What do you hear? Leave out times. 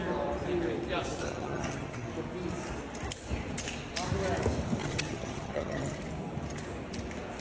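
Indistinct voices talking throughout, with scattered sharp clicks and knocks.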